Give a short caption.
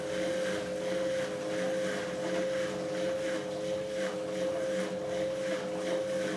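Eudora Goldkind EU 340 front-loading washing machine on a rinse cycle: the drum motor runs with a steady whine while the wet laundry tumbles in the drum.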